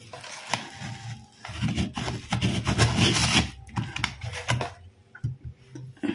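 Large knife pressed down through a chilled, firm batik cake of Marie biscuits set in Nestum, crunching and cracking through the biscuit layers with many small clicks, the blade scraping against the plate beneath.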